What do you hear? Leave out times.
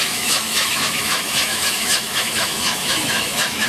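Southern Railway Battle of Britain class three-cylinder 4-6-2 steam locomotive moving off with its train: sharp exhaust beats over a steady steam hiss, the beats coming quicker as it gathers speed.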